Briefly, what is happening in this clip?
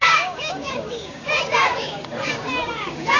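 Many children's high voices calling and shouting over one another, with sideline crowd noise.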